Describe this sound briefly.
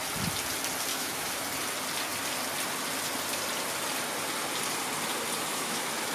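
Heavy rain falling steadily, a dense hiss with many scattered drops, over floodwater running along the street.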